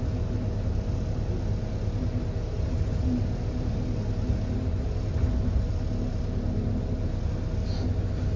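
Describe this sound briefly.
Bogdan T70117 trolleybus under way, heard from inside the passenger cabin: a low rumble of the body and tyres with two steady electrical hums on top.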